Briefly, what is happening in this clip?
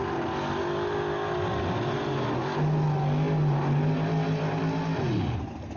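Dodge Dart drag car's engine revving up and held at high revs through a burnout.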